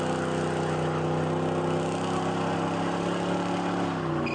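A muscle car's V8 engine held at steady high revs during a burnout; the revs drop off near the end.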